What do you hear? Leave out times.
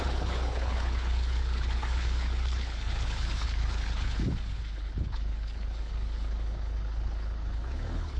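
A car driving slowly over a rutted, muddy dirt track, heard from a microphone mounted outside the car.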